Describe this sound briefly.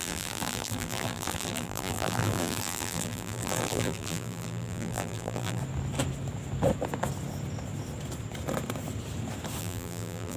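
Plastic shrink wrap being torn and crinkled off a phone box.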